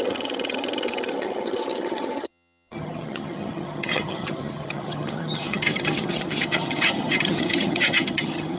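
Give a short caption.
Dry cloth rubbing over a steel grub hoe blade lying on a concrete floor, with a few sharp metallic clinks as the blade shifts.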